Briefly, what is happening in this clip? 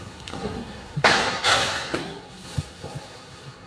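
Cooking sounds at a steel wok.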